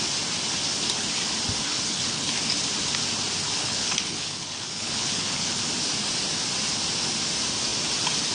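A steady hiss, with a few faint clicks of a plastic spoon against a glass dish as a clear glue, water and glitter slime mixture is stirred.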